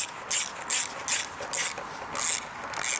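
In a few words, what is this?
ratchet wrench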